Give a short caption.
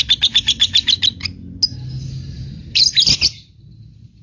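Lovebird chattering.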